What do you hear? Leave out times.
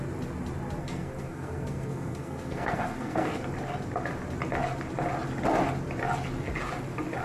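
Raw peanuts frying in oil in a wok with a steady sizzle.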